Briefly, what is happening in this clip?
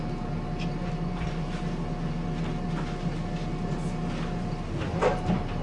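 VDL SB200 bus's diesel engine running, heard from inside the Wright Pulsar 2 body.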